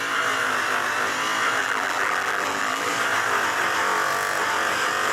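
Makita electric angle grinder spinning a yellow airway buff against a polished aluminum truck wheel, running steadily with its pitch wavering as the buff is worked back and forth over the metal. The sound cuts off sharply near the end.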